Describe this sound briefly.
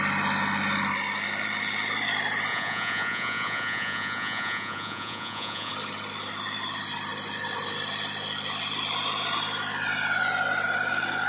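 Sonalika DI 35 tractor's three-cylinder diesel engine working under load, pulling a trailer through soft sand.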